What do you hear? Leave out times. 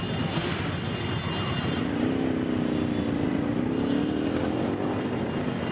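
Many motorcycle engines running together in a slow group ride, with riders revving now and then.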